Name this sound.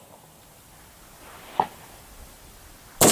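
rifle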